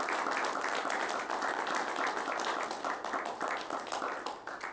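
Applause from a roomful of people clapping, dying away near the end.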